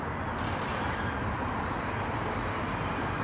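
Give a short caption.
Train rolling past, its wheels squealing on the rails in a steady high tone over a continuous rolling rush.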